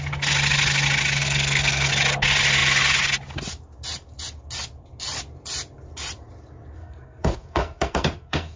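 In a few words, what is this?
spray can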